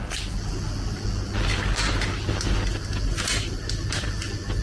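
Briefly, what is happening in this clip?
Food going into a hot pan and sizzling.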